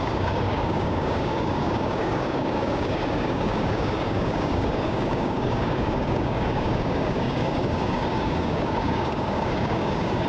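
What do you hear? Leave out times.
CSX double-stack intermodal freight train's container cars rolling past, loud and steady, with the wheels clattering over the rails.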